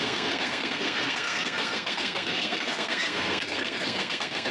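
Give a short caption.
Passenger coaches of a diesel-hauled Pakistan Railways express passing at speed close by: a steady, loud rush of wheels on rail, with rapid clicking as the wheels run over the rail joints.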